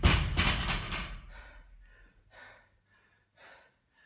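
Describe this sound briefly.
Loaded barbell with bumper plates dropped from the shoulders onto rubber gym flooring after a power clean.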